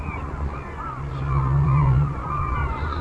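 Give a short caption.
A flock of birds calling without pause, many short rising-and-falling calls overlapping one another.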